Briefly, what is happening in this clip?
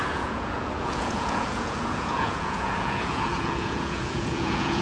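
Twin-engine business jet on low final approach.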